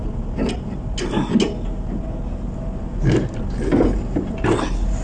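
A few irregular light knocks and clicks from the metal treadle stand of a sewing machine as hands work around its flywheel, taking off the drive belt.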